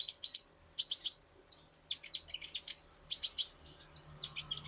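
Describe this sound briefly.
Purple-throated sunbird (kolibri ninja) singing: high, thin, rapid chirps and trills in short bursts with brief pauses between.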